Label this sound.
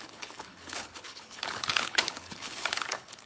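paper packaging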